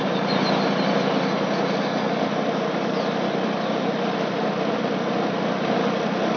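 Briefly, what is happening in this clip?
A vehicle's engine running steadily while driving, under a constant rush of road and wind noise.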